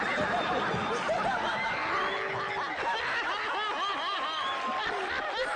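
A group of people laughing together, many voices overlapping without a break.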